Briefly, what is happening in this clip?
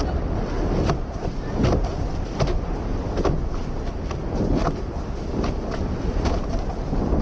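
Racing catamaran sailing fast through chop: water rushing and splashing along the hulls, with frequent sharp slaps as the hulls hit the waves, over a steady rumble of wind on the microphone.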